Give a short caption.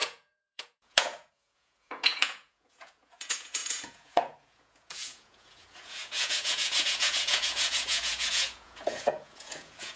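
A hammer riveting a metal barrel hoop on a bench vise.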